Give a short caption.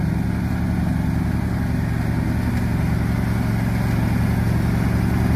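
John Deere riding lawn mower's engine running at a steady speed as the mower drives across the lawn, a constant low drone with no changes in pitch.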